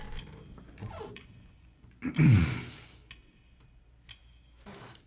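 A man's exasperated sigh about two seconds in, falling in pitch as he breathes out.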